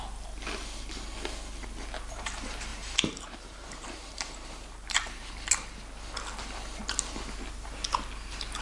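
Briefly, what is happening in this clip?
Crunchy bites into KFC fried chicken and close-up chewing.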